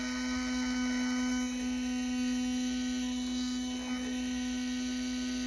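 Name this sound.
electric motor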